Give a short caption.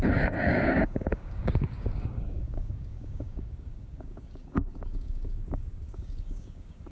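Muffled water sloshing and knocking on a camera in a waterproof housing as it is handled in the stream.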